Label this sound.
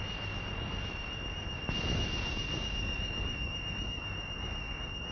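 tone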